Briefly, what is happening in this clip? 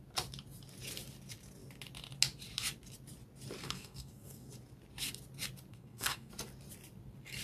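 Folded paper origami modules being handled and pushed into place one after another: faint, irregular crisp paper rustles, scrapes and clicks.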